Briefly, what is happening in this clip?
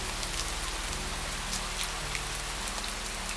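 Steady rain falling, an even hiss with scattered individual drops ticking sharply here and there.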